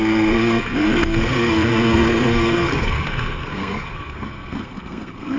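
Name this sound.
motocross bike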